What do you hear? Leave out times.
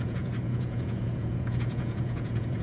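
A scratch-off lottery ticket's coating being scraped with a pencil-style scratcher in quick repeated strokes, over a steady low hum.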